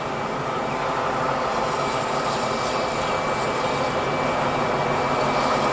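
Steam locomotive 5917, a 2-8-2 59-class engine, moving slowly with a train of carriages: a steady rumble that grows gradually louder as it approaches.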